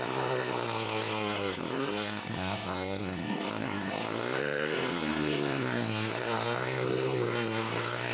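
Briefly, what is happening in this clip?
Trail motorcycle engine revving, its pitch rising and falling again and again as the bike works for grip on a muddy dirt climb with its rear wheel spinning.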